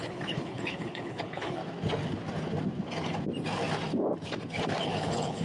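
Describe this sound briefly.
Sany SY50U mini excavator's diesel engine running steadily under hydraulic load, with irregular knocks, clanks and cracks as the bucket digs out and lifts a tree stump with its roots and brush.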